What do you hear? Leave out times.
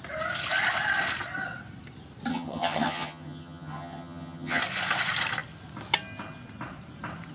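Water sloshing and splashing in an aluminium basin as vegetables are washed by hand.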